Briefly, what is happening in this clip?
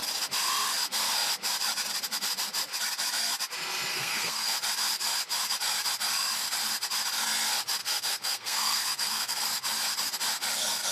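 Makita electric jack hammer, mounted on a wheeled cart and fitted with a wide scraper blade, hammering rapidly as it chisels old flooring and adhesive off a concrete subfloor, with a few short breaks.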